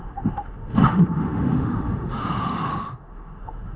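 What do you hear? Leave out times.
Scuba regulator breathing heard underwater.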